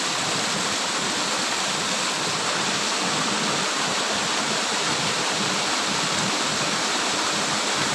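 Steady, noisy rush of water from a small cascade where a fish pond's outflow spills into a pool below.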